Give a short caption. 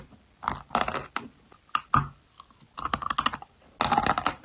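Dry chalk being bitten and chewed: a run of sharp, irregular crunches with short pauses between.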